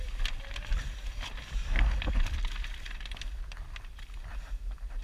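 Rustling, scraping and crackling handling noise with many small scattered knocks over a low rumble: a body-worn action camera brushing against clothing, mud and grass as its wearer crawls out of an obstacle tunnel.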